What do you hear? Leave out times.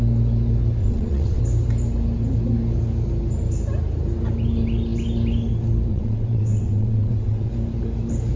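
Birds chirping over a steady low hum.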